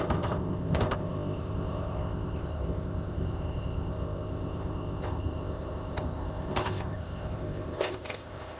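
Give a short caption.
JCB 3DX backhoe loader's diesel engine running steadily under load while the backhoe digs murum and swings it to the truck. Several sharp clatters come through.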